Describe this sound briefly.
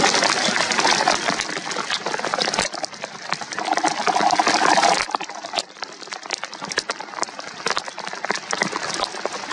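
Rain: many sharp, irregular taps of drops over a soft hiss of rain on the water.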